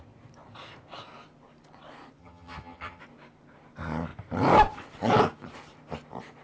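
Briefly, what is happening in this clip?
Two dogs, a Brittany Spaniel/cattle dog mix and a German Shepherd, play-fighting.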